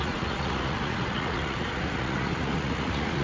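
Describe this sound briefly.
Steady hum of road traffic, with no siren tone to be heard.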